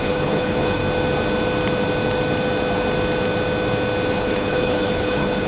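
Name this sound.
electrical device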